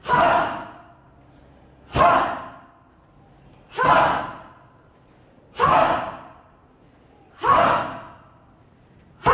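A group of people doing the sumo wrestlers' stomp exercise, each time bringing a raised leg down to stamp on the floor and shouting "Ha!" together. Six stomps with shouts, evenly spaced about two seconds apart.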